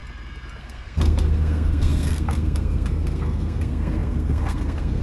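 Strong wind buffeting the microphone: a loud low rumble that starts abruptly about a second in, with scattered light knocks from the rigging.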